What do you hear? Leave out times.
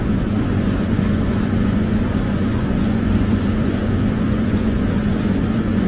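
Steady mechanical hum of kitchen equipment, with a constant low drone and an even rush of air.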